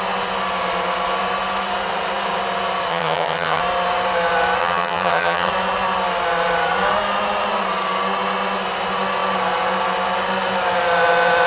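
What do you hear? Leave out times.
FPV quadcopter's electric motors whirring in flight, heard from the drone's own camera.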